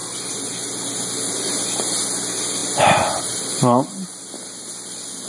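Aquarium filter running: a steady low hum with an even high hiss of moving water. A short sharp noise cuts in about three seconds in, and another brief low one comes near the end.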